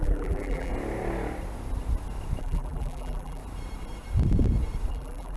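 Wind buffeting the camera microphone: an uneven low rumble, with a stronger gust about four seconds in.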